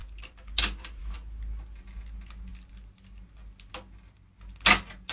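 Screwdriver working screws on the sheet-steel back panel of a desktop PC case: small metallic ticks and scrapes, with two sharper knocks about half a second in and near the end.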